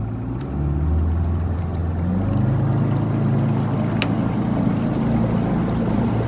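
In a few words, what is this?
outboard motor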